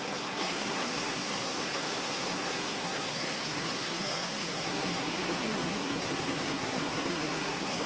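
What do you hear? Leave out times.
MFS-500 high-speed plastic pulverizer (powder mill) running: a steady, loud rushing machine noise with a low hum underneath, unchanging throughout.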